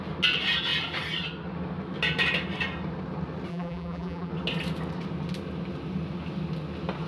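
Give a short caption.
Sliced onions sizzling in oil in a metal wok, stirred with a metal spatula that scrapes against the pan in short strokes. A steady low hum runs underneath.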